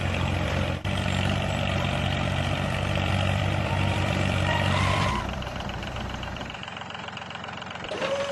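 Small motor running steadily with a low hum; it drops away about five seconds in and cuts out about six and a half seconds in. A short wavering tone follows near the end.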